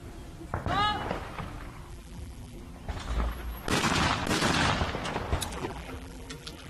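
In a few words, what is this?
shotgun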